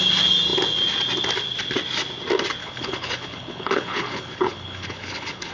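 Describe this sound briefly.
Large steel scissors snipping through a dried tissue-paper papier-mâché shell, a series of irregular crisp cuts.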